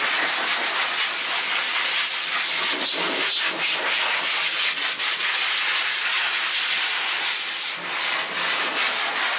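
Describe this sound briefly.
High-velocity pet dryer blasting air through its hose and nozzle over a wet dog's coat: a loud, steady rush of air with a steady high whine from the motor. The air sound shifts as the nozzle moves over the dog.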